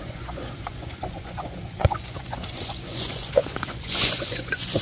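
A sow and piglets eating treats and rooting on dry ground: scattered chewing and crunching clicks with snuffling, one sharper snap about one and a half seconds in and a short squeak or grunt just before a louder rustling hiss about three and a half seconds in.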